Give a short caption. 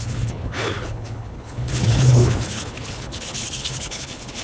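Hand sanding with 320-grit sandpaper over dried spot putty on an aluminium alloy wheel rim: repeated back-and-forth rubbing strokes with a few brief pauses.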